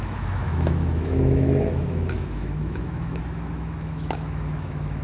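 A motor vehicle passing, its engine rising and then fading about half a second in, over a steady low hum. A few sharp clicks stand out.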